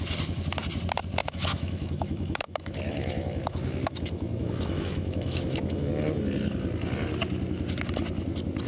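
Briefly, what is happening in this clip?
Pit bike engine running and revving up and down again and again, with a few sharp knocks from the camera being handled.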